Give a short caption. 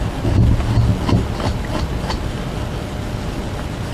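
Carving knife making small slicing V-cuts into a wooden figure.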